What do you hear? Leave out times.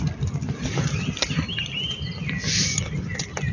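Brushwood campfire of dry twigs and branches burning, crackling and popping with frequent sharp snaps, over a low steady rush of flame. Birds sing short chirping phrases in the background throughout.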